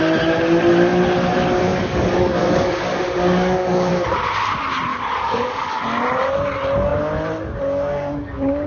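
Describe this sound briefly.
Nissan 370Z's 3.7-litre V6 revving up and down while drifting, with the tyres squealing and sliding.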